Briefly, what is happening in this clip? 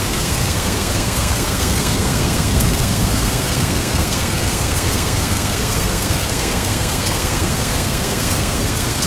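Steady rain falling.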